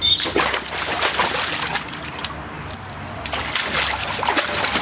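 A dog wading in a water-filled kiddie pool, its legs splashing and sloshing the water in irregular bursts, with a short lull about halfway through.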